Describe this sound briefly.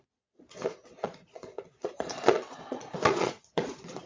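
A new clutch basket being handled and taken from its packaging: rustling of the box and wrapping with light metal clinks and knocks.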